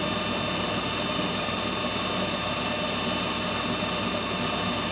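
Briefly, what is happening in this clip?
Metal lathe running steadily at about 1,500 rpm, its drive giving a steady whine of several held tones while a taper is turned on the spinning chuck adapter.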